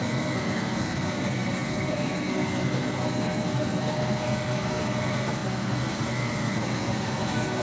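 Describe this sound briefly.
Plastic film wet pelletizing line running: a steady machinery hum and rush with several steady tones layered through it.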